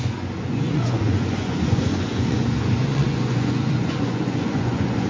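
A motor vehicle engine running steadily at low revs.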